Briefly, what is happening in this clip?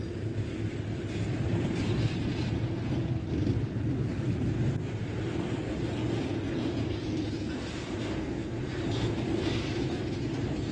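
Loaded container flatcars of a freight train rolling past close by: a steady rumble of steel wheels on the rails.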